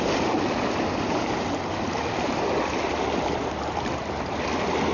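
Steady rush of river water lapping and splashing against the rocks of the bank.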